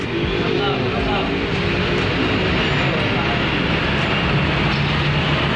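Indistinct voices of several people talking over a steady background din in a busy eatery.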